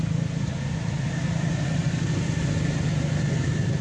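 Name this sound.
engine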